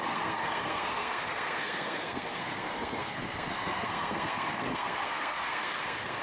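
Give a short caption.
Great Western Railway Class 166 Turbo diesel multiple unit running past close by, with wheel-on-rail rumble and underfloor diesel engines.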